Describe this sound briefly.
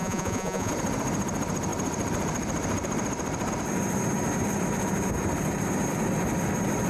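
Helicopter's turbine engine and main rotor running while parked on the ground, a steady high whine over a dense rushing drone.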